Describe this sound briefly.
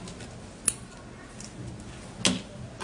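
Dried negro pepper (uda) pods being plucked off their stalks by hand.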